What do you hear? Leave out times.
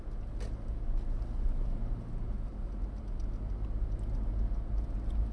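Car interior road noise heard through a dashcam.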